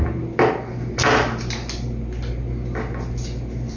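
Scissors snipping through construction paper: two short sharp snips about half a second apart, around a second in, then fainter handling of the paper.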